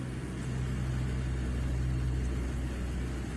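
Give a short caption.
Low, steady hum of a motor vehicle's engine, heard from inside a car's cabin.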